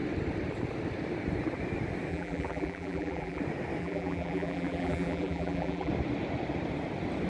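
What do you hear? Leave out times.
Steady rushing roar of Niagara Falls' falling water, with wind buffeting the microphone.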